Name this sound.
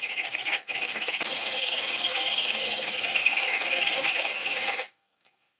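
hacksaw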